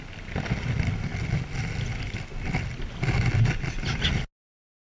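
Sound from a canoe on the water: an irregular low rumble with a few knocks and splashes. It cuts off abruptly about four and a half seconds in.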